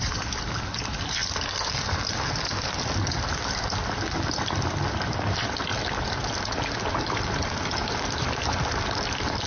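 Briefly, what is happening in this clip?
Skin-on hand-cut potato chips deep-frying in hot oil in a pan.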